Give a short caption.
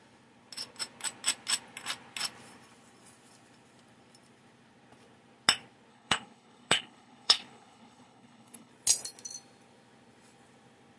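Antler billet striking a stone biface in percussion flaking for a Clovis point.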